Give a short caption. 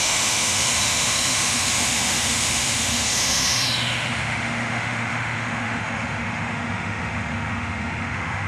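Corvette V8 engine in a 1934 Packard restomod idling steadily, just after being started.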